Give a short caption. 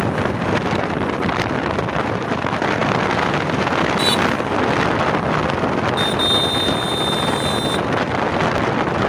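Steady wind buffeting the microphone of a motorcycle riding at speed, mixed with road and engine noise.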